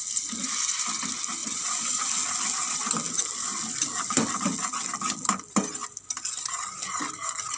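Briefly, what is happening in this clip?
Wire whisk stirring and scraping round a small stainless steel saucepan as a spoonful of butter goes into freshly made golden caramel, the hot caramel sizzling steadily.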